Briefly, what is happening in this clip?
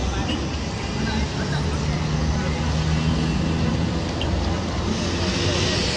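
Busy roadside traffic: minibus and car engines running and passing close by.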